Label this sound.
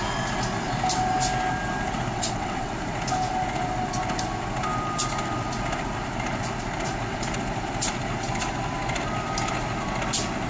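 locomotive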